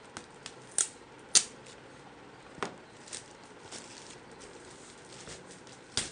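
White plastic courier mailer being slit with a cheap utility cutter and torn open by hand: a handful of sharp crinkling rips, the loudest about one and a half seconds in and another near the end.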